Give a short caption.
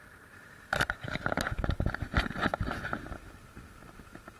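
Handling noise from an SJ4000 action camera being moved and readjusted on its mount.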